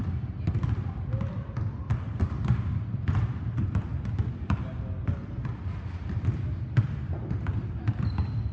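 Basketball dribbled on a hardwood gym floor: a run of quick, irregular bounces.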